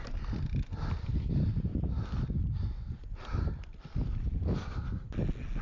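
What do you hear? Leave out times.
Mountain bike ridden fast down a rough dirt and rock trail, heard from a helmet camera. Wind rumbles steadily on the microphone, and the tyres and frame clatter and knock over rocks and bumps.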